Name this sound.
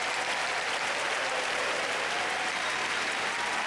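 crowd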